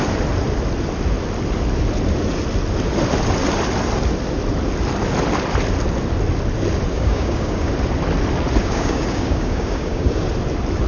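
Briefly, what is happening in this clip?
Spillway outflow rushing and churning over rocks: a steady roar of whitewater that swells now and then, with wind rumbling on the microphone.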